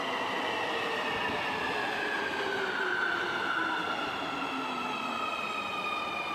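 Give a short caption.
Nuremberg U-Bahn metro train pulling into the station and slowing. A high whine falls steadily in pitch over running and rolling noise as it slows.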